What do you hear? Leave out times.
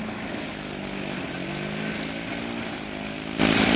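Sachs KM3 110 cc Wankel rotary engine on a Wolf lawnmower running while it mows long grass, its pitch repeatedly dipping and recovering.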